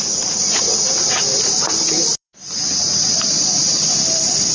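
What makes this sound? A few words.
insects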